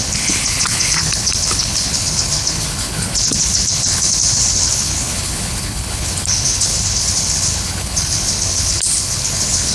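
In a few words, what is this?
insects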